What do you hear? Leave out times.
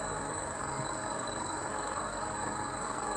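Align T-REX 600 ESP electric RC helicopter running with its rotor spinning: a steady high whine from the motor and drive gears over the rush of the rotor blades.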